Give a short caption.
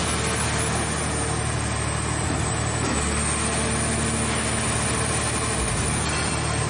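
Hydraulic power unit of a mobile car-shell baler running steadily under load, a constant motor drone with a high whine that dips in pitch and recovers several times as the press lids work.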